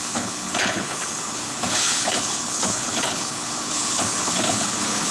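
Clicks and metal clunks from a seat-back assembly pallet as its seat-back fixture is tilted through its angle positions and the handle-operated locking pins are worked: about nine irregular knocks over a steady hiss and faint hum.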